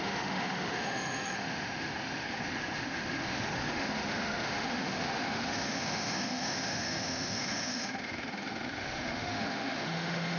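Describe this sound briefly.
Diesel engine of a SYZG wheel loader running under load as the machine drives and works its bucket.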